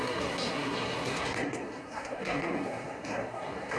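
A bowling ball released and rolling down a bowling lane, over the steady noise of a bowling alley, with two sharp knocks about a second apart in the middle.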